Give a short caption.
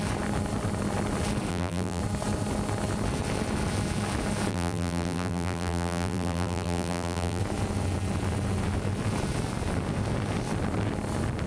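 Quadcopter drone's motors and propellers, heard from its own onboard camera: a loud, steady buzzing hum.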